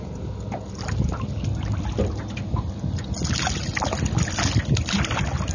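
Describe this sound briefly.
Wind rumbling on the phone microphone while a hooked smallmouth bass thrashes and splashes at the water's surface.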